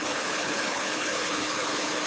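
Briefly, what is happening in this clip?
Hand-held hair dryer blowing on damp hair during a round-brush blow-dry: a steady rush of air over a low, even motor hum.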